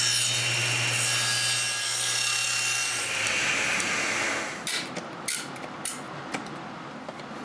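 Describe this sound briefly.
Table saw running and ripping an old wooden drawer side along its fence, trimming off the worn, broken part. The cutting comes in several loud stretches, with scattered clicks and knocks between them.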